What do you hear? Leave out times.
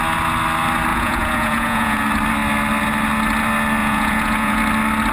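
Sport bike engine at high revs, heard from a camera mounted on the bike.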